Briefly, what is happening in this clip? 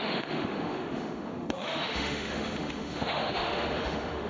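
Aerial fireworks going off in quick succession: repeated bangs and crackling from shell bursts overhead.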